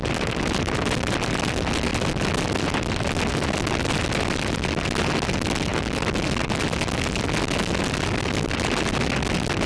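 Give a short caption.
Motorcycle riding at steady road speed: a steady rush of wind over a helmet-mounted microphone, with the engine and road noise underneath.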